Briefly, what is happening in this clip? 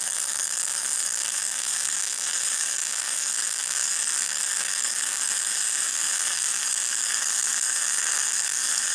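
MIG welding arc from a Hobart Handler 187 feeding .030 wire at near-maximum settings, a steady, even hiss as the torch pushes the puddle along a fillet joint on 3/8-inch steel plate.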